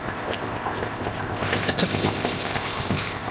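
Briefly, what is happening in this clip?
Broth being poured from a casserole through a wire-mesh strainer into a stainless steel pot, with vegetables and meat sliding into the sieve.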